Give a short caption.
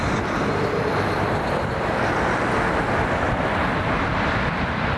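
Heavy lorries and cars passing close by on a busy road: diesel engines and tyre noise run together into steady, loud traffic noise.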